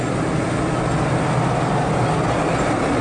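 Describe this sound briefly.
Heavy diesel coal-haul trucks, a Volvo FH and a Scania towing multi-axle side-tipping trailers, labouring uphill on a slippery grade.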